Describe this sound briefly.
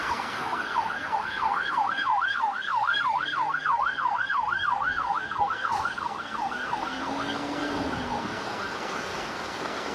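Emergency vehicle sirens.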